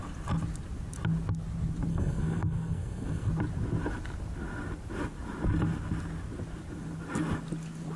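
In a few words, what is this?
wind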